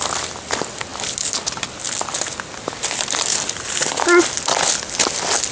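A toddler's footsteps on gravel and the rustling of bush leaves as she moves through them: a steady string of light crunches and crackles. A brief child's vocal sound about four seconds in.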